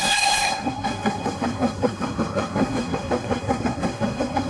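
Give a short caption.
Steam locomotive working, its exhaust beating in a rapid, even rhythm.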